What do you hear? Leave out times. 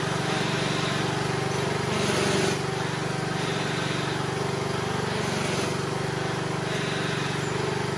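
John Deere LA125 lawn tractor engine running steadily.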